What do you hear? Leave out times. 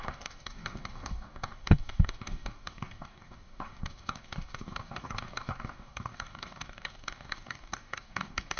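Paintball markers firing across a speedball field: sharp pops, singly and in quick strings, throughout.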